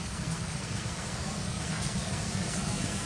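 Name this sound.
engine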